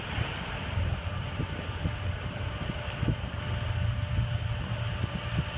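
Distant military transport aircraft engines running on the airfield: a steady drone with a thin held whine over it.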